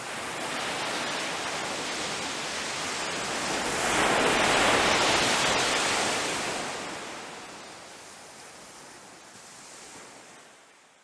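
Ocean surf breaking, a rushing wash of water that swells to its loudest about four and a half seconds in, then slowly fades away near the end.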